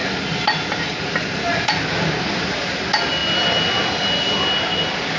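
Three sharp chops of a heavy cleaver cutting through catfish pieces into a wooden log chopping block, about a second apart, over steady background noise.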